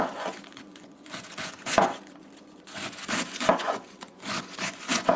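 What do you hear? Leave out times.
Knife shredding raw cabbage on a wooden cutting board.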